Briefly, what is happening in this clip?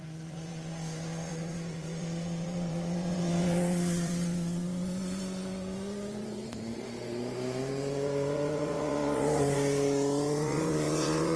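Sport motorcycle engines accelerating through bends, one bike after another. The engine pitch climbs under throttle and steps down at each gear change, and it breaks off suddenly where one bike's pass gives way to the next.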